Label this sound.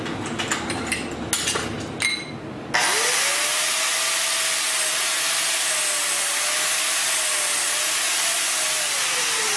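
angle grinder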